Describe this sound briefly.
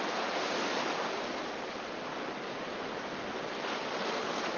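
Ocean surf: waves breaking and washing, the rush swelling louder several times.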